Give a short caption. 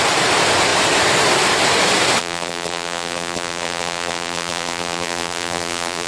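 Ocean surf washing up a sandy beach between lava rocks.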